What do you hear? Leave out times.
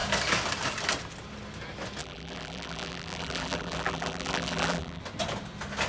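Rear-loader garbage truck running, its hydraulic packer cycling and crushing storm debris in the hopper.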